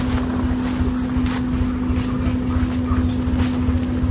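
Vehicle engine idling steadily, a constant hum with low rumble underneath.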